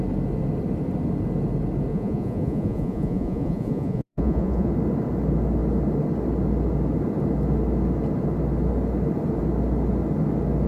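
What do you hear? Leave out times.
Airliner cabin noise heard from a window seat: the steady rush of the engines and airflow.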